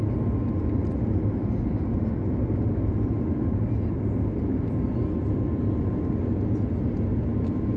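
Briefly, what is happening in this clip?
Jet engines of a Boeing 737 at climb power, heard inside the passenger cabin: a steady low roar with a thin steady whine above it.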